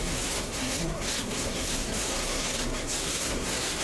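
Plastic wrapping and styrofoam packing rustling and scraping against a cardboard box as a packed popcorn machine is worked loose and lifted out, with a few light bumps.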